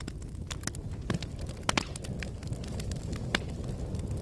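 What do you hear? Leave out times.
Log fire crackling, with irregular sharp pops and snaps over a steady low rumble of flames.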